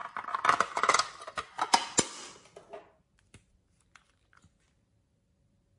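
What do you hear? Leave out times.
Small hard plastic cosmetics being handled.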